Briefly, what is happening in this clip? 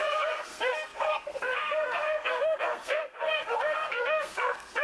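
A pack of beagles baying, several voices overlapping in quick, short, ringing barks.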